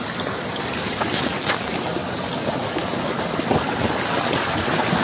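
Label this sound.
stream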